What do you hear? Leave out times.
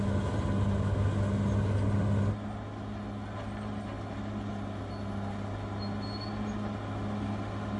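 CAT D6R XL bulldozer's diesel engine running hard as the dozer pushes earth.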